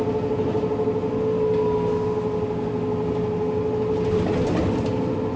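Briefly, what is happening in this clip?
Inside a MAN NL283 city bus on the move: the ZF automatic gearbox whines over the diesel engine's running.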